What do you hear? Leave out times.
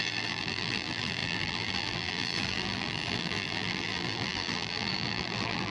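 Cars of a long Canadian Pacific freight train rolling slowly past, giving a steady, even rail noise with no break.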